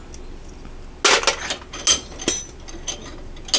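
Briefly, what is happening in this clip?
Metal ammunition belt links and cartridges clicking and clinking as rounds are stripped out of a linked belt.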